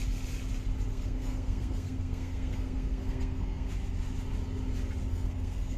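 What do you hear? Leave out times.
Inside a standing Škoda EJ575 electric multiple unit: a steady hum from the train's on-board equipment over a low rumble, with a few faint clicks.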